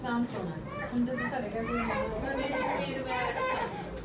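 Young children's voices, talking and chattering while they play.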